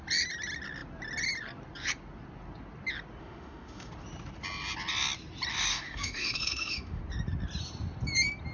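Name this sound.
lorikeet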